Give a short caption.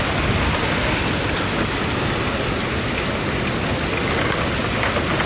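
Strong gusty wind and rain: a steady rushing noise.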